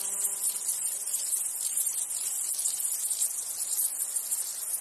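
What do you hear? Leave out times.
Dense, high-pitched insect chirring, pulsing rapidly and evenly without a break.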